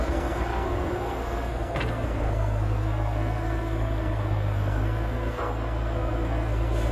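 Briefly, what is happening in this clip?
Heavy diesel engines of an excavator and dump truck running steadily during loading.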